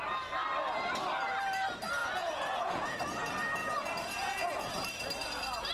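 Live crowd at a wrestling match, many voices shouting and cheering over one another without letup.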